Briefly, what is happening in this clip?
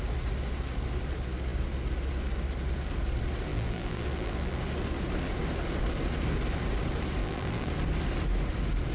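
A car driving in heavy rain, heard from inside: a steady low rumble of engine and tyres on the wet road with the hiss of rain and spray.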